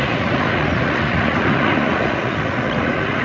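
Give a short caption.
Jet airliner noise from an Airbus A380 on final approach: a steady roar that swells and fades gently.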